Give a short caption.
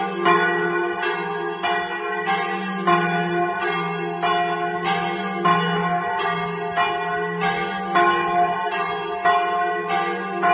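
Two swinging bronze church bells, tuned to F3 and G3, ringing a Lucchese doppio: a fast, regular run of alternating strokes whose tones overlap and ring on without a break.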